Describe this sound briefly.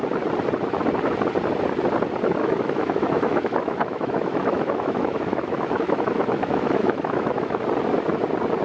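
Mondial Maxi Power Black 40 cm 140 W fan running at medium speed, a steady rush of air from the blades blowing onto the microphone.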